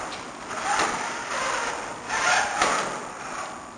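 FRC competition robot's electric drive motors and gearboxes running as it drives over carpet, surging louder twice, with a couple of sharp knocks.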